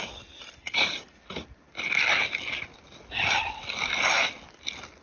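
Footsteps crunching in snow and a plastic tarp crinkling as a person steps and kneels onto it, in several separate crunchy bursts, the loudest about one and a half seconds in and again around three and a half seconds in.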